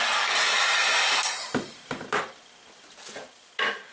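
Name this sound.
heat gun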